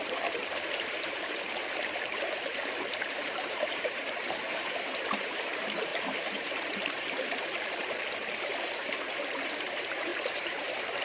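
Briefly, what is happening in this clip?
Creek water rushing steadily through an aluminium gold-panning sluice box.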